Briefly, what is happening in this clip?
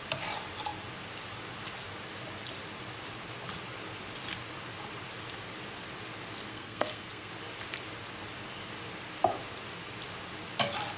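Beef and onion rings sizzling in a nonstick frying pan as a slotted spatula stirs them. A few sharp knocks and scrapes of the spatula against the pan stand out.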